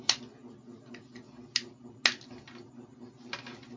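Sharp clicks and light ticks from electrical hookup wire and small parts being handled and bent by hand at a workbench, with three louder clicks, the last two about half a second apart. A steady low hum runs underneath.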